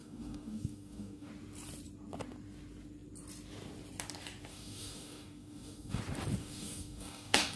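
Handling noises: faint rustling and scraping, with one sharp tap about seven seconds in, over a steady low hum.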